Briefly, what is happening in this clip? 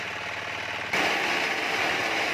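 Single-cylinder diesel engine on a mobile concrete hollow block machine running steadily, with a loud metallic rattle from the vibrating steel mould and frame. The tone changes abruptly a few times.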